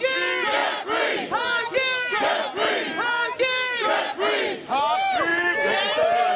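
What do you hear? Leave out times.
Crowd of supporters chanting in unison, a short shout repeated over and over in a steady rhythm.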